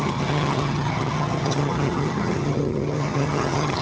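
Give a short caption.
Motor scooter being ridden, its small engine running under road and wind noise.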